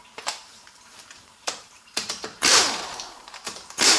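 Cordless impact tool firing two short bursts about a second and a half apart, loosening the 10 mm bolt that holds a speed sensor to the aluminium case of a 09A automatic transmission. Light handling clicks come before them.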